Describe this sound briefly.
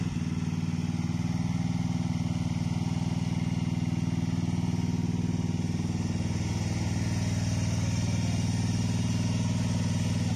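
Small engine of a Feucht OB 100 potato harvester running steadily at a constant speed.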